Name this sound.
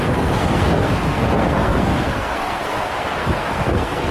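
wind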